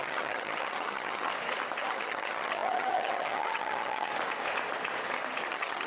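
Audience applauding a brass band at the end of a piece: dense, steady clapping. A single drawn-out high note from someone in the crowd rises above it about two and a half seconds in.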